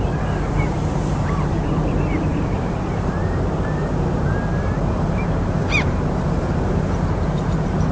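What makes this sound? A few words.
bird flock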